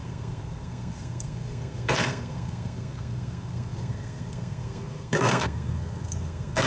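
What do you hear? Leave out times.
Metal duck bill hair clips clinking as they are unclipped and taken out of pinned curls.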